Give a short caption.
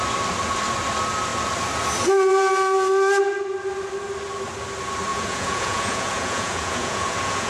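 Narrow-gauge steam locomotive passing with its train, steam hissing steadily under a faint high steady tone.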